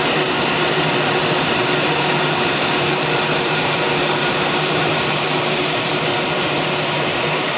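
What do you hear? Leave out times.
Twin rear-mounted turbofans of a Bombardier Global Express (BD-700-1A10) on final approach, touchdown and landing roll.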